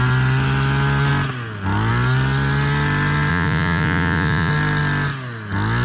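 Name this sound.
brush cutter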